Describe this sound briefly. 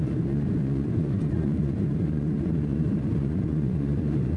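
Cabin noise of a Boeing 767-300 at takeoff: its jet engines run at takeoff thrust through the runway roll, liftoff and initial climb, heard inside as a loud, steady, low rumble.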